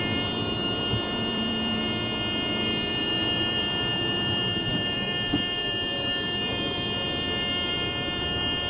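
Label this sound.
buzzer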